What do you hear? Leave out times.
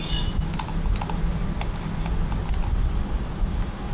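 Computer keyboard keys being tapped, a scattering of single short clicks at uneven intervals over a low steady hum.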